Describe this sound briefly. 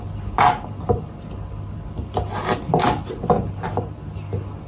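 Kitchen knife dicing carrots on a plastic chopping board.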